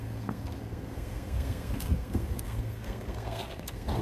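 Steady low hum of street traffic, with a few faint clicks.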